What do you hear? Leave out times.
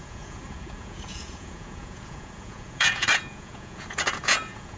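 Sharp clinks and taps of a small ceramic bowl and a metal spoon against a clay mortar, some with a short ringing tail, in two clusters, along with a brief hiss of white seasoning being poured from the bowl into the mortar.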